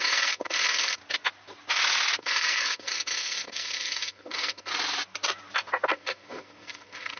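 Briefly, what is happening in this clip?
Plywood pieces rubbed back and forth by hand on a sheet of sandpaper laid flat on a table: a long series of short scratchy strokes with brief pauses between them.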